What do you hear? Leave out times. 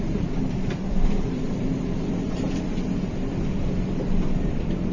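Intercity bus engine running under way, heard from inside the driver's cab.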